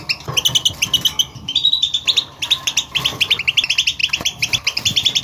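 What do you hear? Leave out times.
European goldfinch chattering calls: rapid, high twittering notes in close-packed bursts, with hardly a break. This is the 'batbata' contact chatter that goldfinches use to call to one another and signal their presence, and it is known for setting caged goldfinches singing.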